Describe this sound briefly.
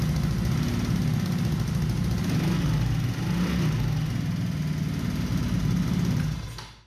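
Royal Alloy GT125 scooter's 125cc single-cylinder engine idling steadily after starting cleanly on a newly fitted stator.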